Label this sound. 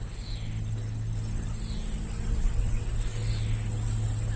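cow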